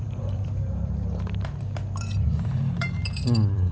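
Spoon and chopsticks clinking against glass bowls while eating: a few light clinks over a steady low hum.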